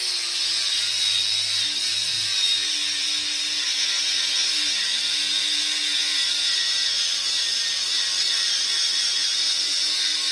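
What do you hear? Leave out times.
Warrior angle grinder with a 36-grit sanding disc running without a break, grinding down weld beads on a steel truck frame. It makes a steady high whine whose pitch wavers slightly.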